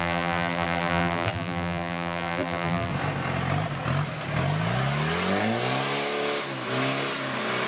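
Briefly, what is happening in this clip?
Off-road 4x4's engine idling steadily.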